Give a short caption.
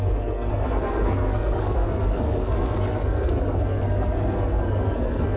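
G-scale model freight train running along the track, heard from a camera riding on one of its boxcars: a steady low rumble of wheels and running gear on the rails.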